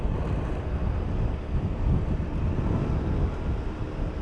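Honda BeAT 110 cc single-cylinder scooter running steadily while riding along a street, mixed with wind rumble on the microphone.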